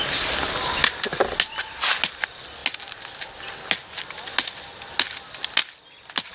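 A knife chopping repeatedly into the base of a young yellow-bamboo shoot to cut it free: about ten sharp strikes, roughly one every half second or so, starting about a second in. The knife seems blunt, so it takes many blows.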